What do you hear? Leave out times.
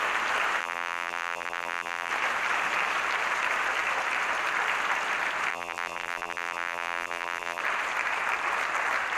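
Audience applauding steadily with dense, even clapping that eases slightly over the course of it.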